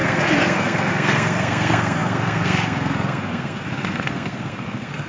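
A motor vehicle's engine running with a low pulsing rumble, fading away over the last couple of seconds.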